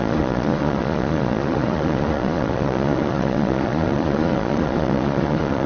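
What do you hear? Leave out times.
Steady rushing cabin noise inside a Boeing 737-800 airliner in cruise.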